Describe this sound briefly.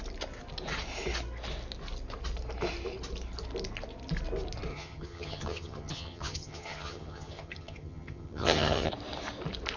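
Close eating sounds of a person eating fish curry and rice by hand.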